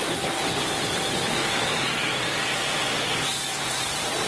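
Pressure washer spraying a jet of water against the side of a glider trailer: a steady hiss.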